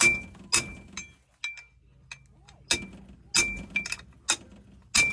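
Hammer blows on steel tooling: about ten sharp metallic strikes at an uneven pace, some much lighter than others, each with a short bright ring. The blows come while a tight flywheel nut on a rotary engine is being worked loose.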